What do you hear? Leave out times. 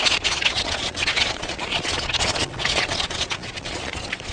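Hand-sanding of a wooden knife handle clamped in a vise: a run of uneven rasping strokes of abrasive rubbed over the wood.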